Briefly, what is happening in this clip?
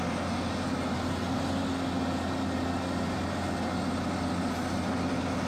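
Hyundai crawler excavator's diesel engine running steadily as the machine works, a constant drone with no pauses.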